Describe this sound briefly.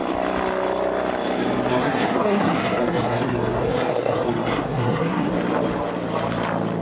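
Agusta A129 Mangusta attack helicopter flying by, its rotor and twin turboshaft engines running loud and steady.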